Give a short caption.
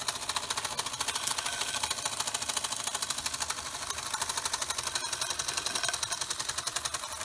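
Antique Bing "Monna" toy steam engine running fast, its cylinder giving off rapid, even beats of exhaust steam.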